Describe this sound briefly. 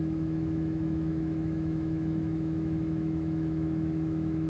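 Steady drone of a light single-engine propeller airplane's engine and propeller at constant cruise power, heard from inside the cabin.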